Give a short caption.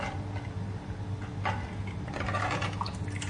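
Steel ladle stirring thin, milky payasam in an aluminium pan: the liquid sloshes and drips off the ladle, with a few light clinks of the ladle against the pan.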